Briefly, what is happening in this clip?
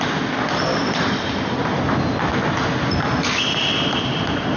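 Table tennis rally: a celluloid ball clicking off the paddles and the table at an irregular pace.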